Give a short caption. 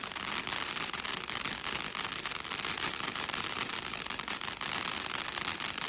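TNT Wild Side ground fountain firework burning: a steady, loud hiss of spark jets laced with dense crackling.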